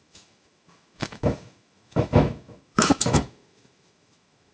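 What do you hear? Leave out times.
Plastic cap of a dichlorvos aerosol can knocked hard against the wall to crush cockroaches: about a dozen sharp knocks at irregular intervals, some in quick pairs and clusters.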